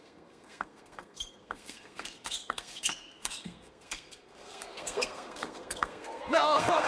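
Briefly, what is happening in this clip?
Table tennis rally: the ball clicks sharply off bats and table in quick, uneven strikes.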